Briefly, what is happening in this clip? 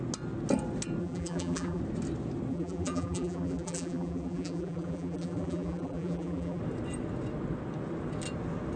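Light metallic clicks and taps as new brake pad spring clips are pressed onto a rear caliper bracket.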